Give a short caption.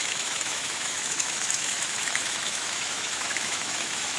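Heavy rain pelting a flooded concrete road: a steady, dense hiss of drops striking standing water.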